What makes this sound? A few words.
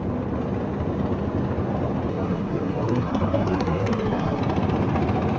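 boat engine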